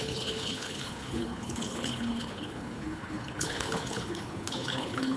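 Brewed oolong tea poured from a stainless steel pot through a cloth filter bag into a glass carafe: liquid trickling and dripping through the cloth, with a few small clicks in the second half.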